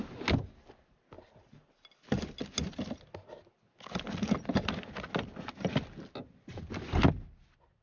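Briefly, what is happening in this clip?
Rummaging in a pickup truck's rear cab: handling, rustling and knocking of loose items in several bursts.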